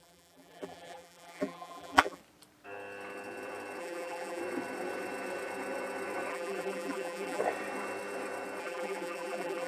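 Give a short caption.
Milling machine spindle motor running as a machine tap power-taps threads into a drilled hole in a mild steel plate.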